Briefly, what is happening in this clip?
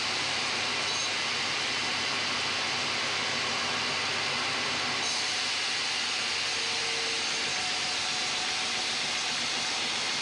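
Sawmill band saw running steadily as it cuts lengthwise through a teak log.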